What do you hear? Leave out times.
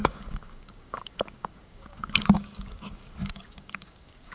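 Water sloshing and gurgling around a camera held at the surface and just below it, with irregular splashes and knocks.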